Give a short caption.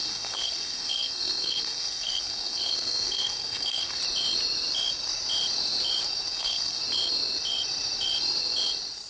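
Rainforest insect chorus.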